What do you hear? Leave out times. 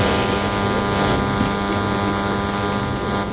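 Steady electrical mains hum with a dense stack of overtones.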